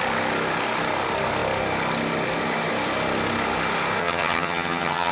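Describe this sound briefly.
Helicopter lifting off at full power: a loud, steady rush of rotor and engine noise with a thin, high, steady whine above it.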